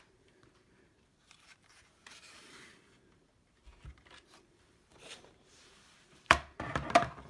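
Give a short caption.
Handling noises from setting thin metal cutting dies and cardstock pieces: scattered taps, rustles and rubbing.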